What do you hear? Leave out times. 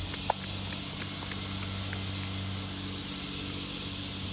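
Garbage truck engine running as the truck pulls away down the street.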